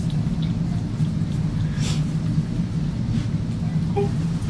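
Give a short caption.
A towel patted and pressed against the face, giving a few faint soft taps and rustles over a steady low hum of room noise.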